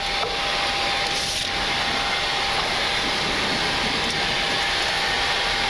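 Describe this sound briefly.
Steady flight-deck noise of a Boeing 737-800 at ground idle: its two CFM56-7B engines just started and running.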